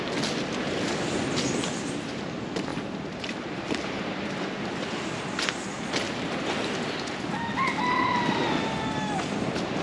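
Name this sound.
rooster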